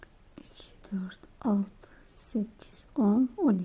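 Only speech: a woman's voice speaking quietly in a few short phrases.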